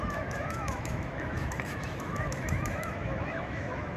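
Outdoor school-ground ambience: distant voices of many children carry across the field over a steady low rumble of wind on the microphone, with a run of faint sharp ticks during the first three seconds.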